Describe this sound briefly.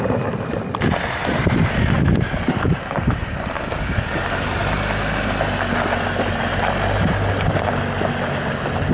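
Jeep Cherokee Trailhawk driving on a dirt and gravel trail.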